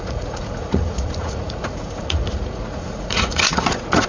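Glue stick rubbed over a kraft-paper envelope flap, with a few small clicks, then a louder burst of paper rustling and handling near the end as an envelope is lifted and moved.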